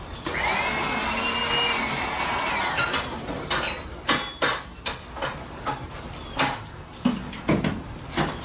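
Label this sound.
power tool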